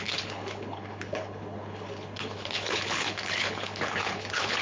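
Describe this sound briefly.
Protective film being peeled off clear acrylic panels and crumpled, crinkling in two spells.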